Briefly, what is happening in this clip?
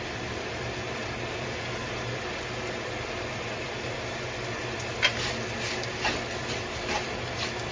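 Shredded dried filefish in gochujang sauce sizzling in a nonstick pan while a utensil stirs it, scraping and knocking against the pan.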